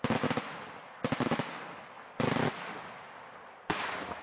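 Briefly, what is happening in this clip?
Aerial firework shells of a daytime display bursting overhead in a long irregular series of loud bangs, each trailing off in an echo.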